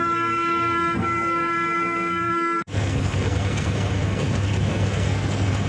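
Inside a bus, a horn sounds one long, steady blast lasting about two and a half seconds. It breaks off abruptly and gives way to a steady, low engine rumble.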